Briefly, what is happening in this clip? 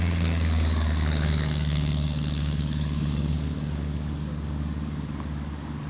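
Light aircraft engines at an airfield.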